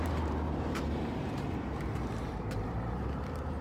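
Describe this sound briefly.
Steady low rumble of road traffic going by, with a few faint clicks.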